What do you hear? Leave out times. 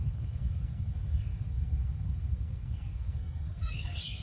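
Low rumble of distant rolling thunder dying away steadily.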